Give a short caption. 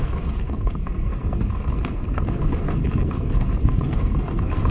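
Scott Aspect 940 hardtail mountain bike rolling fast over a dirt trail: a steady rumble of tyres and rattle of the bike.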